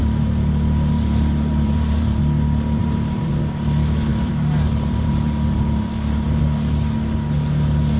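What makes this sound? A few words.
boat motor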